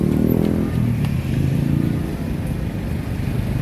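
Motorbike engine running close by, its pitch shifting over the first two seconds, over steady street noise.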